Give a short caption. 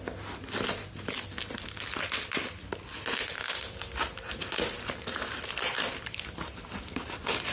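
A kitchen knife slicing and prying through layers of brown packing tape and paper wrapping on a parcel, with irregular crinkling, tearing and sharp scratchy crackles.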